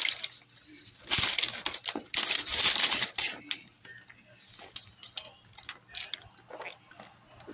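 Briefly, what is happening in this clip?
Aluminium foil wrapper on a burrito crinkling and tearing as it is peeled back.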